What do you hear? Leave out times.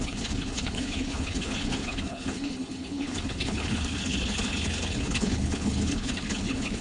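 VzBoT high-speed 3D printer printing: its stepper motors buzz under a steady low hum as the toolhead makes rapid moves.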